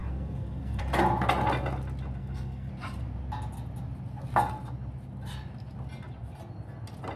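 Metal pipes and rods clinking and knocking as a dog steps among them: a cluster of clinks about a second in, one sharp knock near the middle, then a few softer taps.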